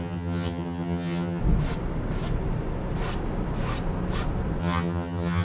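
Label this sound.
paintbrush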